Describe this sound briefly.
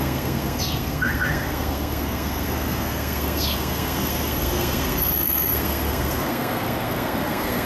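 Road traffic on a town street: car engines and tyres passing in a steady rumble, with a few short high chirps over it.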